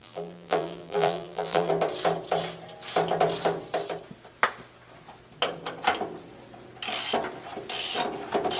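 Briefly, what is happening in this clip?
Socket ratchet clicking as a new anode rod is screwed into and tightened in the top of a water heater. The clicks come in quick runs.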